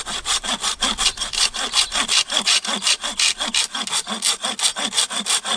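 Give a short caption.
A folding hand saw cutting through a branch with brisk, even back-and-forth strokes.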